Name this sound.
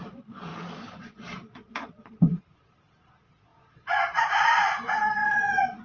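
rooster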